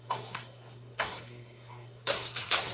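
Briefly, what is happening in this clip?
Irregular small clicks and light knocks of kitchen things being handled at the stove, ending in a quick run of about five louder knocks. A steady low hum runs underneath.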